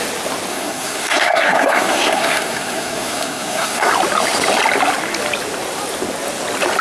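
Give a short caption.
Single-bladed canoe paddle strokes in calm lake water.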